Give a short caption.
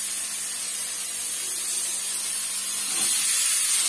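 Green peas and spiced tomato sizzling in hot oil in a metal wok.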